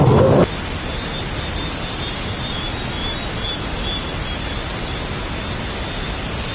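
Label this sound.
insect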